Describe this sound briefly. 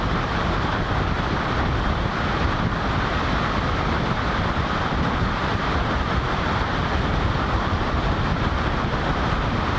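Car driving at highway speed: a steady rush of wind and tyre noise, with wind blowing across a microphone mounted on the outside of the car.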